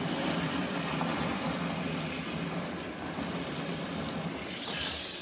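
Kuppet twin-tub portable washing machine running its wash cycle: a steady motor hum with water churning in the tub, and a short hiss about four and a half seconds in.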